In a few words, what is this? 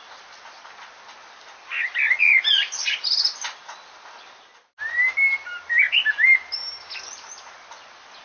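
bird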